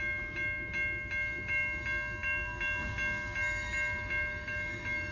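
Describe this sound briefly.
Railroad crossing bell ringing steadily at an activated level crossing, over the low rumble of CN open-top freight cars rolling across the tracks.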